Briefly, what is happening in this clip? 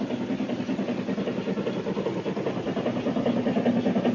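Märklin Gauge 1 model steam trains running on the metal track: a steady rolling rumble of wheels on rails, with steam hiss from a locomotive's sound unit.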